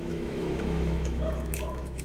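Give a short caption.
Close-miked chewing of battered fried chicken wing.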